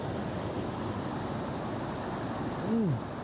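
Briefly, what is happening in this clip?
Creek water rushing over rocks, a steady hiss.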